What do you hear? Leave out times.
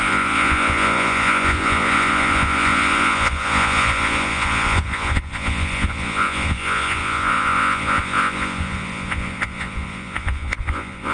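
Suzuki 250 motocross bike's engine being ridden hard, its pitch climbing and dropping again and again through acceleration, shifts and backing off, with wind rushing over the helmet-mounted microphone and a few knocks from the bumps.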